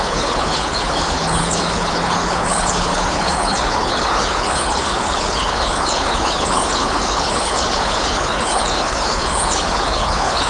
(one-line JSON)
{"title": "Berlin Buch, Deutschland - Erlenzeisige / Eurasian siskin", "date": "2022-01-23 13:29:00", "description": "(Sony PCM D50)", "latitude": "52.63", "longitude": "13.46", "altitude": "51", "timezone": "Europe/Berlin"}